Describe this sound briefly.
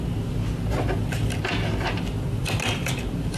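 Scattered light clicks and taps of screws and a plastic TV stand bracket being handled and taken off the back of an LED TV, over a steady low hum.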